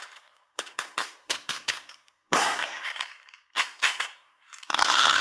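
Small hard-shelled chocolate candies clattering against hard plastic as a toy capsule is handled, opened and its candies tipped into plastic toy bathtubs. Sharp clicks and short rattles, with a denser pouring rattle near the end.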